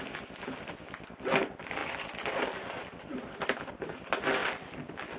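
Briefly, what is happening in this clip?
Clear plastic packaging crinkling and crackling as it is handled and pulled out of a cardboard box.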